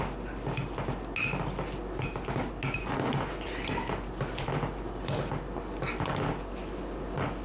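Metal potato masher mashing boiled potatoes in a glass bowl, its metal knocking and clinking irregularly against the glass as it is pushed down, roughly once or twice a second.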